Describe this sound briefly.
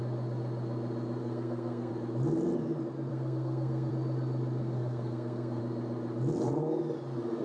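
Exhaust of a 2003 Mustang SVT Cobra's supercharged 4.6-litre V8 through a stainless Magnaflow cat-back, idling steadily. It is broken by several short throttle blips that briefly swell the exhaust note.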